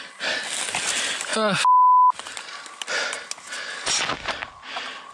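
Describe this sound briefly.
A mountain biker winded after a heavy crash, breathing in ragged gasps and wheezes.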